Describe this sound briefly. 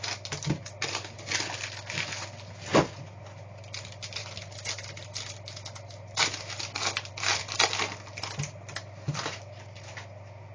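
Trading card box and pack wrapper being torn open and the cards handled.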